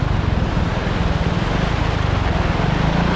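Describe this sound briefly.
Vehicle engine running steadily under way, with wind rushing over the microphone.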